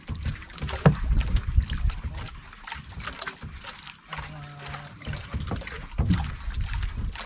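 Sounds on a small fishing boat at sea: an uneven low rumble with water noise, and scattered sharp knocks and clicks.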